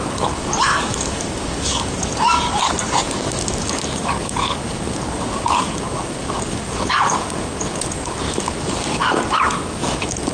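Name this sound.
dog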